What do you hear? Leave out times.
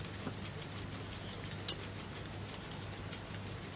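A guinea pig chewing corn leaves close up: a rapid run of fine, crisp nibbling clicks, with a few louder snaps, over a steady low hum.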